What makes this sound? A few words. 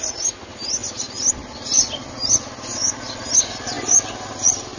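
bird chicks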